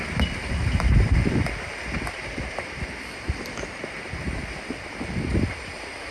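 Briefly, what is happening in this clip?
Low wind rumble buffeting the microphone, with a few sharp knocks of a football being kicked on an artificial-turf pitch.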